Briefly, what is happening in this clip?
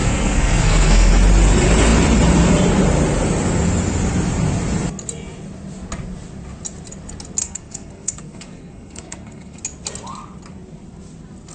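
A motor vehicle's engine noise swells and fades.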